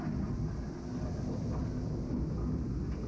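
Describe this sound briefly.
Shredder-granulator combination running under load, its shredder rotor breaking up solid plastic purge lumps: a loud steady rumble with irregular cracking knocks as the knives hit the pieces.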